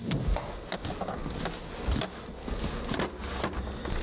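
A door being opened, with a run of irregular clicks and knocks and two low thumps, about half a second and two seconds in. A low steady hum stops just after the start.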